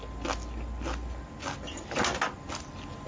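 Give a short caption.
Biting and chewing raw green onion stalks close to the microphone.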